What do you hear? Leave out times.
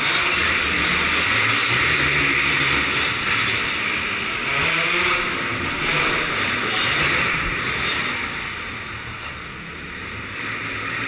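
Off-road motorcycle engines revving and fading in turn as bikes ride the dirt track.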